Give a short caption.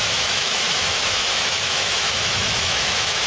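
Heavy thunderstorm rain pouring steadily onto stone steps, flagstones and plants, a loud even hiss.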